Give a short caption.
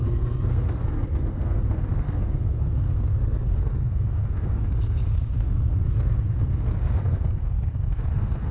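Heavy wind buffeting on the microphone of a moving Honda TMX 155 motorcycle, with its single-cylinder engine running faintly underneath at slowly changing speed.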